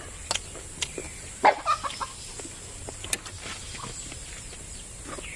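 Chickens clucking, the loudest calls about a second and a half to two seconds in, over scattered light clicks and taps.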